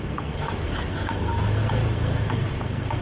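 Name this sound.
turn signal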